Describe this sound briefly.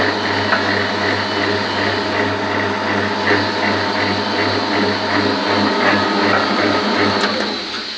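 Masema MS-S20 20-litre spiral mixer's single-phase motor and spiral hook running with a steady mechanical hum.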